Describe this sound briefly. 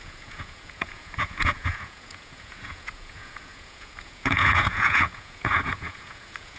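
Skis hissing through deep fresh powder snow.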